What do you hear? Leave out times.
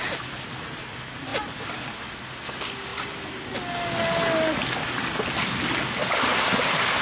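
Swimming-pool water splashing and sloshing around inflatable floats.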